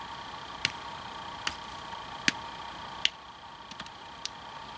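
A series of sharp clicks: four loud ones a little under a second apart, then a few fainter ones, over a steady faint hiss.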